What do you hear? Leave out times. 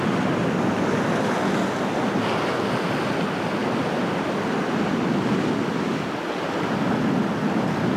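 Rough surf breaking steadily, with wind buffeting the microphone.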